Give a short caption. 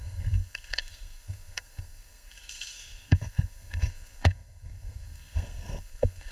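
Airsoft gun fired in single shots: a dozen or so sharp cracks at irregular intervals, a few much louder than the rest. Rustling and bumping of movement through brush runs between the shots.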